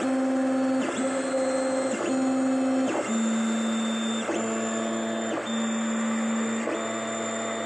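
SUNLU S8 3D printer running a print: its stepper motors whine in steady tones that jump to a new pitch about once a second as the print head changes direction.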